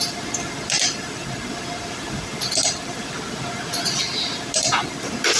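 A few faint, isolated computer mouse clicks, about a half, two and a half and four and a half seconds in, over near silence.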